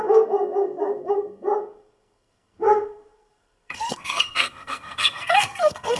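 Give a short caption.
Dog barking: single sharp barks between quick runs of barks, and two longer stretches of higher-pitched barking mixed with clicking.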